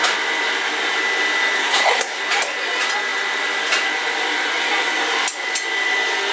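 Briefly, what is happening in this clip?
Blacksmith's hand hammer striking red-hot iron on an anvil.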